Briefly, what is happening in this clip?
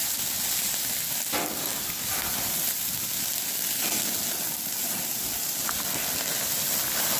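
Sausages sizzling in a wire grill basket over glowing embers: a steady hiss with a few faint crackles.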